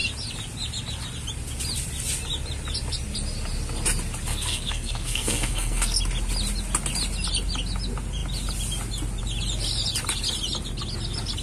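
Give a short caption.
A brood of young chicks cheeping without a break, many short high peeps overlapping.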